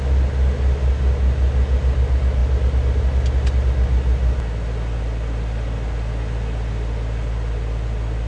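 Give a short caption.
Single-engine light aircraft's piston engine and propeller droning steadily inside the cockpit.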